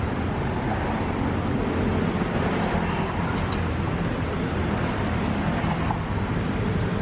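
KRL electric commuter train running into the station: a steady rumble of wheels on rail with motor hum, slightly louder in the middle as it draws alongside.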